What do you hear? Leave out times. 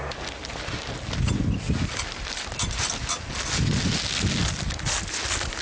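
Footsteps and rustling on dry leaf litter.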